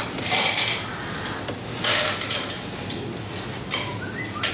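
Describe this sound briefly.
Glassware and bar tools clinking and knocking on a table as cocktail glasses are handled: a string of irregular separate clinks and knocks.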